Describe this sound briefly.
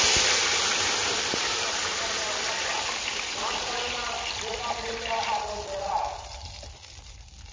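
Water poured into hot oil in a metal karahi, hissing and sizzling loudly as steam bursts up.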